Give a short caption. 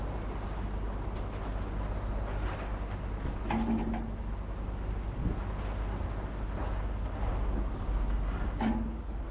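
Heavy diesel engine idling with a steady low rumble.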